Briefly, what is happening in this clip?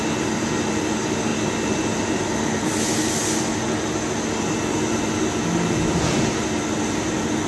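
Steady hum and whir of running machine-shop equipment.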